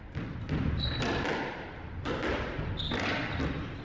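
Squash rally: the hard rubber ball cracking off rackets and the court walls about once a second, echoing in the court, the loudest hit near the end. Two short squeaks of court shoes on the wooden floor.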